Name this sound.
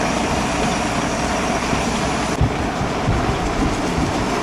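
plastic container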